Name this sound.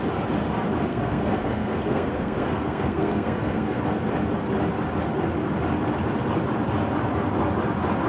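tractor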